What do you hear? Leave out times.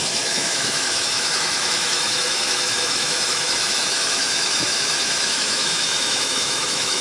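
MerCruiser 350 Magnum EFI Tournament Ski V8 inboard engine running steadily, heard up close in the open engine compartment.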